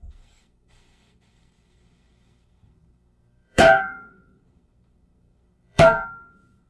Raw audio I used for a Ren-Faire anvil sound. (In the final version, I dropped the pitch.)